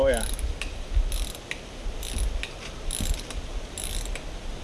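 Ratcheting hand tool clicking in short runs, about one a second, as screws are worked on a signpost. A short wavering squeak sounds near the start.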